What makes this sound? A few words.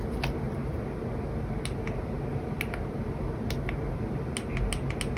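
phone case handling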